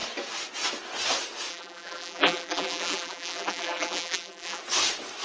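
Arms and sleeves brushing and slapping against each other in quick, irregular strokes during close-range sticky-hands (chi sao) sparring, with one sharper slap about two seconds in.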